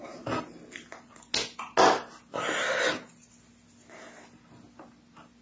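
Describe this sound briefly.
Hand slaps and claps made while signing.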